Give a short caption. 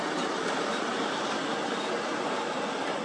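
Heavy trucks passing close by: diesel engines running under load, with tyre noise and the rattle of lowbed trailers carrying heavy machinery, as a steady noisy rumble.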